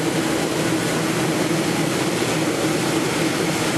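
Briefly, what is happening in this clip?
Stainless rotary drum ginger washing and peeling machine running steadily: a constant motor hum in two low tones under the even hiss of water spraying and pouring onto the stainless steel tray.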